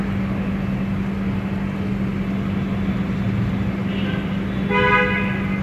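Street traffic noise under a steady low hum, with a vehicle horn sounding briefly about four and a half seconds in, the loudest sound.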